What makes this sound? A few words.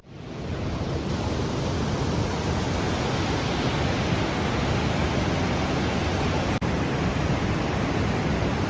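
waterfall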